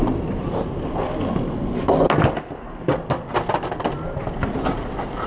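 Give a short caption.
Skateboard on concrete: wheels rolling, broken by sharp clacks of the board hitting the ground.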